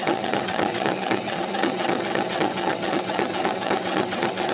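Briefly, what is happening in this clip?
Singer electric sewing machine running at speed, its needle stitching a decorative border through scrapbook paper in a fast steady patter.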